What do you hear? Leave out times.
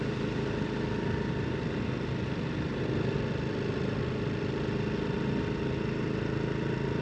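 Honda Super Cub 110 Pro's small single-cylinder four-stroke engine running steadily, under an even hiss of wind and road noise.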